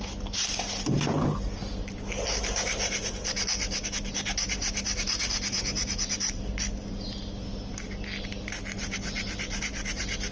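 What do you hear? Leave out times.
Needle file rasping in quick short strokes over a black plastic part, smoothing the melted-plastic weld flush.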